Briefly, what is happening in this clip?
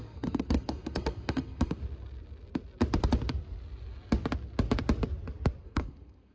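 Festival fireworks barrage: aerial shells and crackers going off in rapid, irregular bangs, dozens in quick succession.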